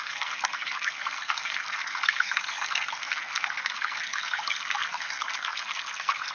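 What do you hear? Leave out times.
Gentle stream of running water trickling and splashing steadily, a fine even babble with no pauses.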